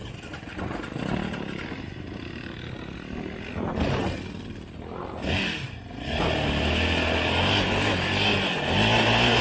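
Sport quad (ATV) engines running close by, revving up and down a few times, then settling into a louder steady run for the last few seconds.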